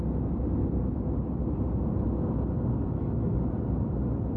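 Airbus A320 passenger cabin in flight: a steady, even rush of engine and airflow noise, with a faint steady hum underneath.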